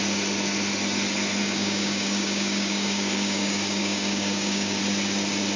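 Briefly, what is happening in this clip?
Neuvator II film cleaning machine running.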